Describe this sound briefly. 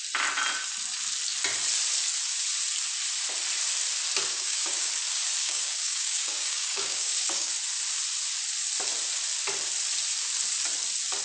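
Chopped tomatoes and onions sizzling in hot oil in a kadai, a steady frying hiss, with a wooden spatula stirring and knocking against the pan in frequent short strokes.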